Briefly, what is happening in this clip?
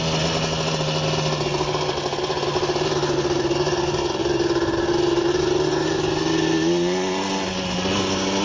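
Yamaha Blaster's 200cc single-cylinder two-stroke engine, with an aftermarket full exhaust, running under way at fairly steady revs.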